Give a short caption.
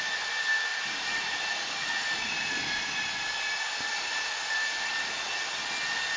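Electric drill with a paddle mixer running steadily in a bucket of tile adhesive, a loud motor whine over the churn of the mix.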